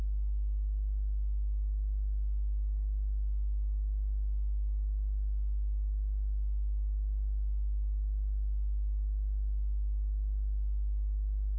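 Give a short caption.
Steady low electrical hum with a stack of overtones, mains hum picked up by the recording microphone.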